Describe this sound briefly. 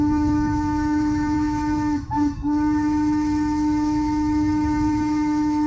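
Steam whistle of Norfolk & Western 4-8-0 locomotive No. 475, blown close up in the grade-crossing pattern.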